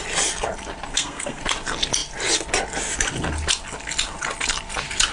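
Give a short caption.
Close-miked eating of braised bullfrog pieces: biting, tearing the meat from the small bones and chewing.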